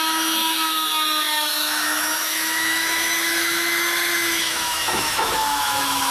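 Trim router running, its motor whine steady while it routes a groove in a board, then sagging in pitch after it is lifted off, with a few knocks about five seconds in as it is set down. The router is a 220 V machine run on a 110 V supply, so it turns slower and runs quieter.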